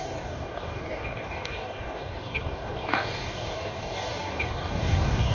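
Outdoor ambience: faint bird chirps over a low steady rumble, with a single sharp click about three seconds in.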